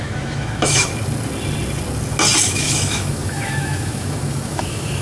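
A ladle stirring and scooping thick tomato ketchup in a steel pot, with two short scrapes or clinks against the pot, the second about two and a half seconds in and the louder of the two, over a steady low hum.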